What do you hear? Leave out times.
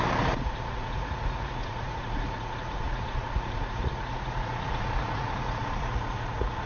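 A vehicle engine running steadily, a low hum with a thin, high, steady tone above it.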